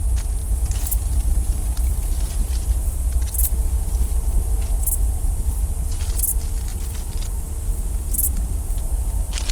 Negast forest, Waldteich, Pond, Rügen - Rodent activity at night
Someone is quite active and undisturbed around the mics, some high pitched squeaks can be heard at minute 1 - I have no ID
Mecklenburg-Vorpommern, Deutschland, 9 August 2021